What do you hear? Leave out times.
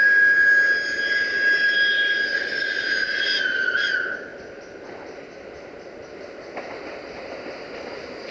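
Insects chirping in a fast, even rhythm while a train's rumble slowly grows louder.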